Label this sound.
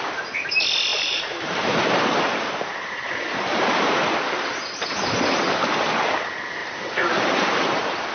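surf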